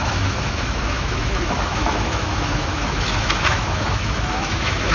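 Steady rush of shallow water running in a concrete elephant bathing pool, with a few short splashes about three and a half seconds and five seconds in.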